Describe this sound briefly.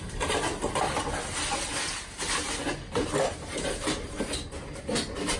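Cardboard box and packing paper being handled and torn open by hand: a run of irregular scratchy rustling and small crinkles.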